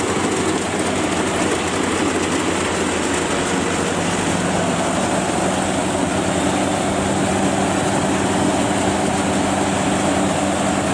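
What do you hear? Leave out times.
World WOD102Plus rice combine harvester running at work: its engine drones steadily along with the clatter of the cutting header and threshing gear as it cuts and threshes rice.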